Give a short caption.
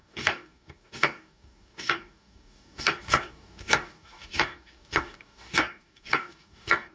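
Kitchen knife cutting vegetables on a wooden cutting board. First come a few single slices through carrot.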